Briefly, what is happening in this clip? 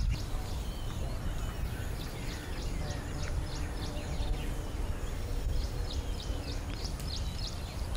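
Outdoor rural ambience.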